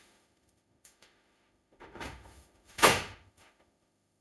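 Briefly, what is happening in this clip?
Cordless drill driver driving screws to fix a multipoint lock strip into a UPVC door.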